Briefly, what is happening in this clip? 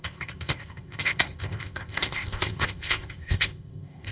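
Irregular plastic clicks and knocks as an inkjet printhead is worked loose and lifted up out of its plastic carriage by hand.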